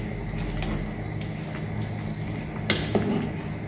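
A utensil stirring vegetable soup in a saucepan on a gas stove, with faint clinks and one sharper tap against the pot near three seconds in, over a steady low hum.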